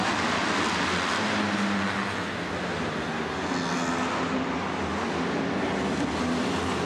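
Several supermoto race motorcycles racing, their engines revving up and down as they take the jumps, loud and continuous.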